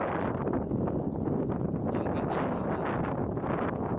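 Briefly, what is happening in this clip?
Steady, loud rushing of wind and surf at an open beach, rough on the phone microphone.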